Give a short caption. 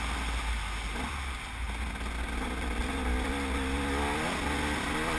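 Enduro dirt bike engine revving up and down as the bike is ridden over rough ground, its pitch rising and falling with the throttle.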